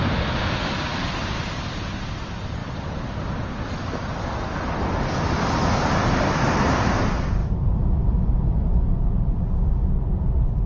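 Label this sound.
wind and surf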